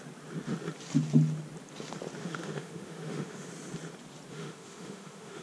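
Footsteps crunching through dry oak leaves and pine straw, an irregular run of rustles and crackles, loudest about a second in.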